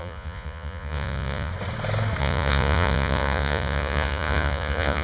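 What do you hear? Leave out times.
ATV engine idling with a steady low pulse.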